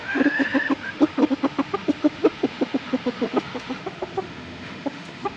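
A rooster clucking: a short, higher-pitched call about half a second in, then a fast run of clucks, several a second, that thins out about four and a half seconds in.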